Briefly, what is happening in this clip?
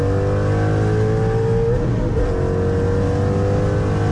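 Ford Mustang GT's 5.0 V8 accelerating away from a green light, pitch rising through the gears and dropping at each upshift.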